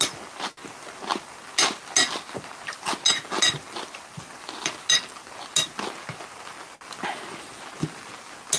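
Cutlery clicking and clinking on a plate: irregular sharp taps, a few with a brief ring.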